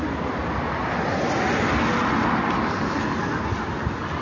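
A vehicle passing on a city street: its tyre and engine noise swells to a peak about two seconds in and fades, over steady traffic rumble.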